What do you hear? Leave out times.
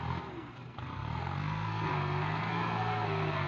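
Diesel farm tractor engine working hard as the tractor pushes into a mound of earth and brush with its front blade, its pitch rising and falling repeatedly as the load and throttle change. A few short knocks sound through it.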